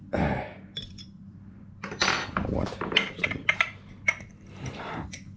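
Glass jars being handled on a wooden board: a run of clinks and knocks for about two seconds, from about one and a half seconds in, as a glass swing-top jar of sugar is picked up and opened.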